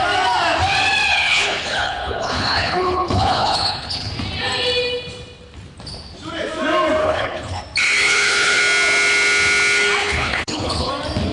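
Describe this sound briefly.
Basketball being dribbled and bounced on a gym floor during play, with voices around it, echoing in a large gymnasium.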